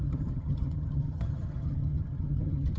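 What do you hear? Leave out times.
Land Rover Defender 110 driving, a steady low engine and road rumble heard from inside the cab.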